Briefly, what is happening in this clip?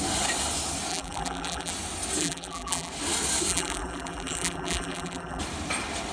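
Freight train tank cars and covered hopper cars rolling past: a loud, steady rumble of steel wheels on rail, with occasional clicks of wheels over the rail joints.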